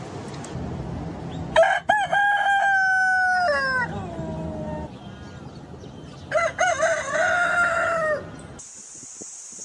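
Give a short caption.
Domestic roosters crowing.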